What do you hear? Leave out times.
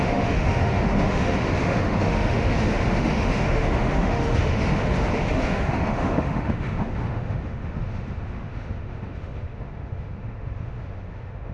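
Jaffar Express passenger train passing close by, its wheels clattering over the rails.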